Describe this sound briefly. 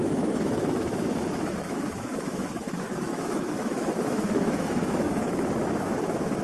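Sikorsky UH-60 Black Hawk helicopter hovering with a sling load on a long line: its main rotor and twin turbine engines make a loud, steady, unbroken noise.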